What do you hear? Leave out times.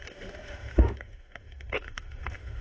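Muffled underwater sound picked up by a camera below the surface.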